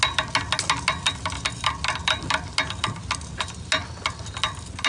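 Rear wheel of a bicycle with a Shimano coaster-brake hub spinning freely, the hub ticking as it coasts, the ticks coming several a second at first and slowing to a couple a second as the wheel winds down.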